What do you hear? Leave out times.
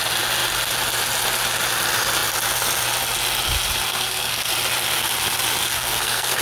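Octopus and vegetables sizzling in a hot frying pan as they are stir-fried: a steady, even hiss, with a couple of soft knocks.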